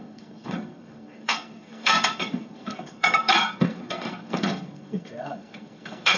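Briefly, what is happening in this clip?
A dishwasher's plastic cutlery basket and wire racks being handled, clinking and knocking in scattered bursts with quiet gaps between.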